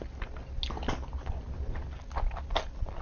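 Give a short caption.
Close-up eating sounds: a person biting into a raw red onion and chewing, with irregular crisp crunches.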